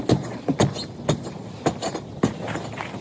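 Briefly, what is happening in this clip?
Steel pry bar striking and tamping concrete mix around the base of a wooden post: about a dozen sharp knocks at uneven intervals.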